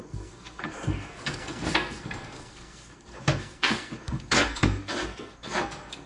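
Dishwasher with a plastic tub being handled and shifted, making irregular dull thumps, knocks and scrapes, a few of them louder around the middle.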